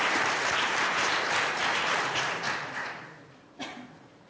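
Audience applauding, dying away about three seconds in, followed by two short thumps near the end.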